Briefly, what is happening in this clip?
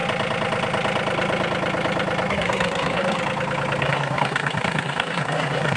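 RK37 compact tractor's diesel engine running steadily while the tractor is driven.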